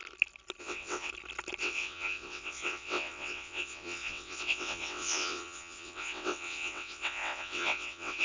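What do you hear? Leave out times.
A block of ice melting while submerged in water, picked up by contact microphones frozen inside it: a constant fine crackling and ticking through the ice.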